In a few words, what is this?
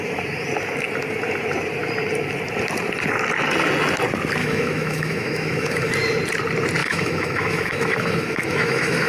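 leaf litter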